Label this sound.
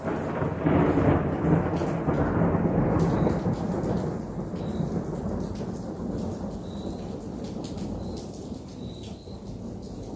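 thunder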